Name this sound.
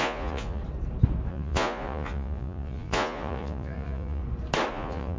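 pistol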